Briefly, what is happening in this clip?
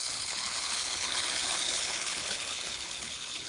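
Small electric motor and gearing of a Playcraft 0-4-0 model locomotive whirring as it pulls its goods wagons around a circle of track.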